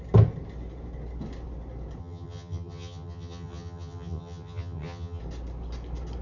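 A single thump about half a second in, then faint scraping and ticking of a whisk stirring thick barbecue sauce in a large stainless steel stockpot, over a steady low hum.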